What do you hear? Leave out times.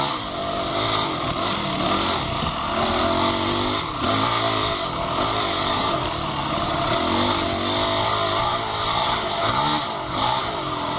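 Dirt bike engine close up.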